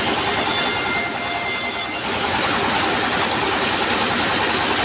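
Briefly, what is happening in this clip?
Diesel-driven sawmill resaw running and ripping planks, a loud continuous machine noise.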